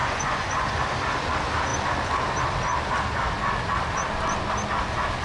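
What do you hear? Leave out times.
Electric model train running steadily along the layout's track: an even whirring with rapid, regular clicking of the wheels on the rails.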